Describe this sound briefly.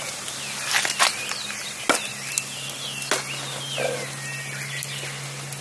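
Firewood being split for a campfire.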